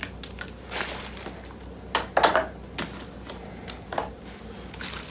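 Small plastic items handled with scattered light clicks and taps, then a plastic bag crinkling from about five seconds in.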